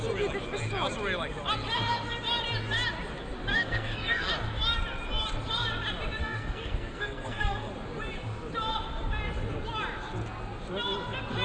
Horse Guards Parade and Whitehall - Stand with Ukraine! London Anti-War Rally, Whitehall. 26 February 2022
About twenty minutes at the 'Stand with Ukraine!' Anti-War Rally in London. Binaural recording made with Tascam DR-05, Roland CS-10EM binaural microphones/earphones.